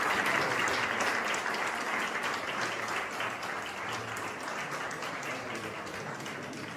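Audience applauding, loud at first and slowly dying down.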